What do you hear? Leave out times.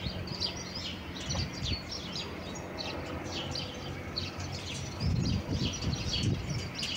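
Small birds chirping and twittering, with a faint steady low hum from a diesel locomotive still far off.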